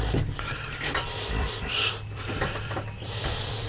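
Handling rustle from a hand-held phone being carried, with a few light knocks, over a low steady hum.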